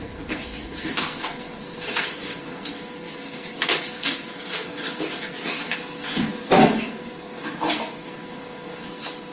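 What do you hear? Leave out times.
Kitchen handling sounds: a fridge door and cupboard being opened and closed, and things being knocked, bumped and set down at the counter.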